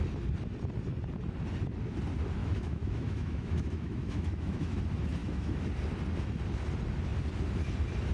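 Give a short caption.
Freight train of covered hopper cars rolling past close by: a steady, loud rumble of steel wheels on rail, with faint repeated clicks from the wheels passing rail joints.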